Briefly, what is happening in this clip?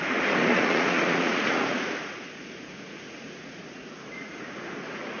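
Ocean surf: waves washing in and drawing back.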